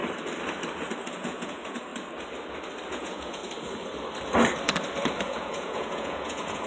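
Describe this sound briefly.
LGB G-scale model steam locomotive running on its track: a steady motor-and-wheel hum with light clicking as the wheels pass the rail joints.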